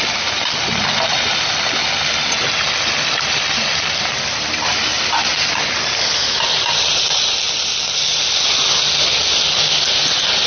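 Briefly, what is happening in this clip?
Beef, carrots, cabbage and morning glory sizzling on a hot tabletop barbecue griddle pan: a steady high hiss.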